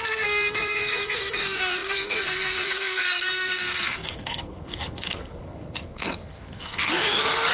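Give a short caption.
Corded rotary tool grinding off the rivets that hold the gear to a stock Yamaha YZ250 clutch basket. Its high whine dips in pitch each time the bit bites into the metal and rises again as it eases off.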